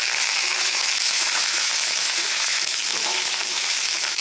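Curry leaves, garlic and ginger sizzling and crackling in hot sesame oil in an iron kadai, stirred with a wooden spatula, a steady dense crackle throughout.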